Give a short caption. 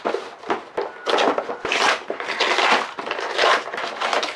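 Paper wrapping being torn and crumpled off a box by hand: a run of irregular ripping and crinkling noises.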